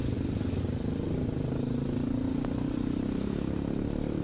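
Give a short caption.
Motorcycle engine running at riding speed, heard from the rider's own bike with a dense low rumble.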